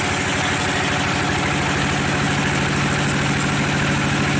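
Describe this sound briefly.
Band sawmill running and sawing a teak log.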